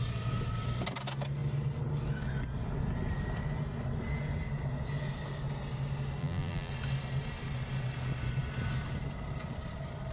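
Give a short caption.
Car engine running with a steady low hum and rough tyre noise on asphalt while driving slowly along a road.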